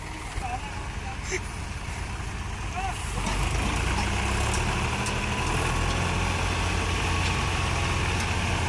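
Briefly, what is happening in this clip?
HMT 3522 tractor's diesel engine working hard under heavy load as it pulls a fully loaded trolley.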